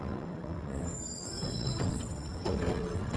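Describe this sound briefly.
Front-loader garbage truck's diesel engine running steadily as it pulls up.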